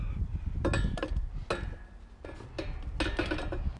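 A metal-framed chair clanking and knocking against the edges of a tight opening as it is pushed and jostled through, a string of sharp metallic knocks with short ringing over low rumbling bumps.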